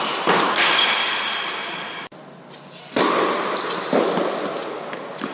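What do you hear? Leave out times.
Tennis rally.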